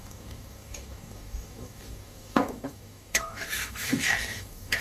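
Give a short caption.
Spatula stirring and scraping beef fry in a pan over a light sizzle, as the meat is fried dry at its final stage.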